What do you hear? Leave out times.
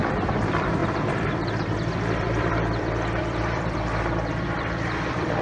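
Firefighting helicopter with a water bucket slung beneath it flying close by, its rotor and engine noise loud and steady throughout.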